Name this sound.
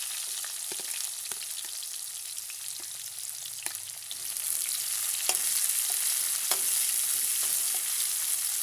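frying onions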